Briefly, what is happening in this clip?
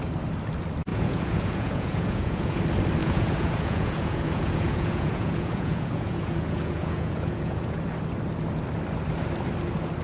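A fully loaded grab-bucket sand carrier under way: its diesel engine drones steadily under the rushing wash of its bow wave and wake.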